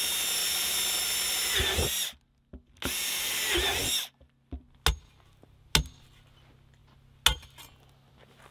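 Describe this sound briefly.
Branson compact tractor's diesel engine running steadily under load, its note shifting a couple of times.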